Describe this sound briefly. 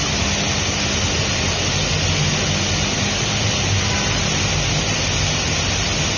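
Steady background noise: an even hiss with a low hum underneath and no distinct events.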